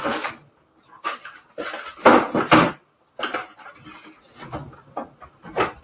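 Kitchen clatter: dishes, utensils or containers being handled and set down, a string of separate knocks and rattles with the loudest cluster about two and a half seconds in.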